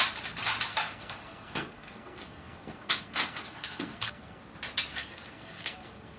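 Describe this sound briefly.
Metal hand tools and parts clinking and clattering against motorcycle engine and frame parts during assembly.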